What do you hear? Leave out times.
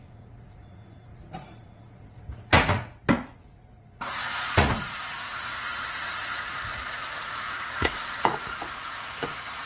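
Kitchen handling.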